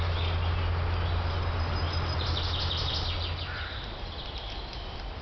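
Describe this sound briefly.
Trail camera recording of a woodland: a steady hiss and low electrical hum from the camera's microphone, with birds calling.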